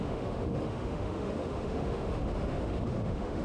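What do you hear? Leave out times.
Rough surf washing and breaking through an inlet.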